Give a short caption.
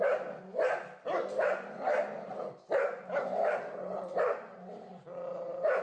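Two Entlebucher Mountain Dogs growling and barking in a game of tug: play growling, not aggression. Sharp barks come in quick runs between longer stretches of continuous growling.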